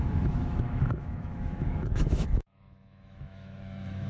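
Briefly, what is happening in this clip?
Paramotor engine running with its propeller, its pitch shifting as the throttle changes.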